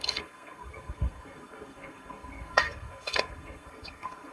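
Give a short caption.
A handful of sharp clicks and light knocks.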